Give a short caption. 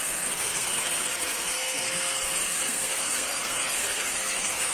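Electric angle grinder with a flap sanding disc running at steady speed with a constant whine, its disc grinding down the melted-plastic weld bead on a clear plastic fridge door shelf to give it its final finish.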